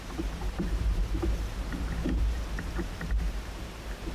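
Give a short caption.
Water lapping against the hull of a small fishing boat, over a low wind rumble on the microphone, with scattered light ticks and clicks.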